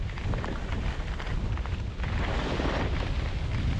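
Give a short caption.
Wind buffeting the microphone as a constant low rumble.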